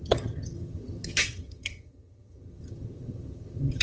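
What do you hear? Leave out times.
Boiled shrimp being peeled by hand.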